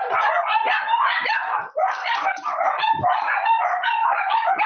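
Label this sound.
dog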